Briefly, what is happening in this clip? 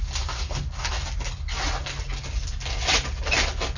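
Foil trading-card pack wrapper crackling and tearing as it is ripped open and a stack of cards is pulled out.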